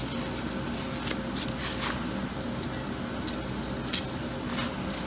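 Small metal combination-lock parts clicking as they are handled and set down, with one sharp click about four seconds in, and soft paper-towel rustling.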